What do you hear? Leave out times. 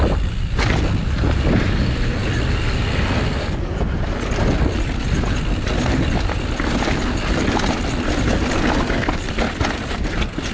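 Wind buffeting a helmet-mounted camera's microphone as a mountain bike descends a dirt and gravel trail, with the tyres rolling over the dirt and occasional knocks as the bike hits bumps.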